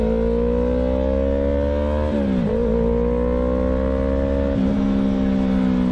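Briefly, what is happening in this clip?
Yamaha YZF-R3's 321 cc parallel-twin engine running under load.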